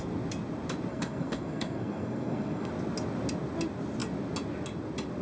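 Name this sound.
anvil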